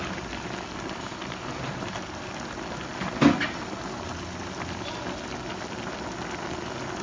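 A large pot of leafy vegetable soup with meat bubbling and simmering on the stove, a steady hiss of boiling. There is one short sharp knock about halfway through.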